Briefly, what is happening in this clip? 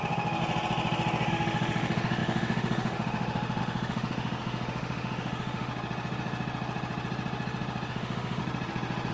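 Sawmill engine running at a steady speed, a constant unbroken drone.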